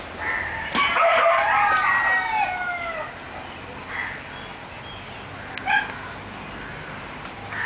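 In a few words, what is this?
rooster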